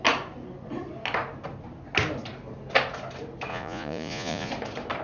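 Sharp clacks of backgammon play in the room, the loudest about half a second, two and two and a half seconds in, with lighter ones between, over a low murmur of voices.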